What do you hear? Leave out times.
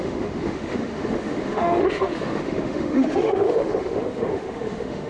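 Small sea waves breaking and washing over a shallow sandy shore, with wind buffeting the microphone.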